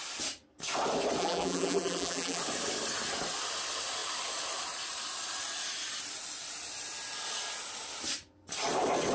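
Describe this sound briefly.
Langmuir Crossfire CNC plasma torch cutting 18-gauge sheet steel, a loud steady hiss of the arc and air jet.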